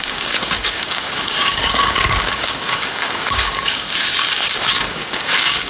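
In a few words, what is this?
campfire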